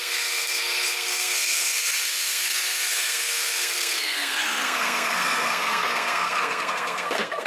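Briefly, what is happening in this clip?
Bowl gouge cutting the inside of a spinning yellow birch (merisier) bowl on a wood lathe, a steady shearing of wood over the lathe's running tones.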